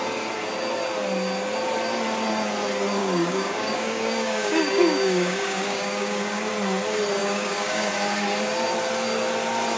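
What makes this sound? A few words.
vacuum cleaner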